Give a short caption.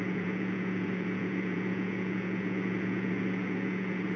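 A steady low mechanical hum at one constant pitch, unchanging in level.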